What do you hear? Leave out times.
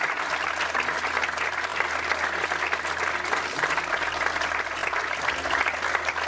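Audience applauding steadily.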